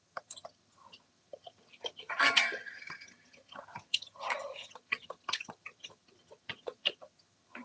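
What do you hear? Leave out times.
Close-miked chewing and mouth sounds of someone eating spicy fried rice, with the clicks and scrapes of a wooden spoon scooping rice off the pan.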